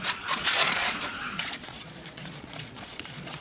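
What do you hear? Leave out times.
Metal clinks and scrapes of a spanner and tappet inspection caps on a Honda CB750 Four's air-cooled cylinder head, as the caps are worked off for a tappet check: scattered sharp clicks.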